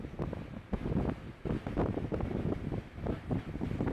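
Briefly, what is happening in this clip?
Wind buffeting the camera's microphone in loud, uneven gusts, with ocean surf beneath.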